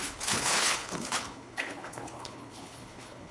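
Plastic packaging rustling and crinkling for about a second and a half as a clear plastic food-processor bowl is unwrapped and handled, followed by a few faint clicks and taps of plastic parts.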